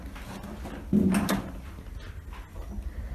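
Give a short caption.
A few sudden knocks and scrapes.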